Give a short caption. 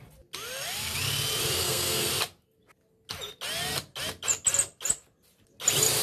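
Cordless drill boring into a wooden block.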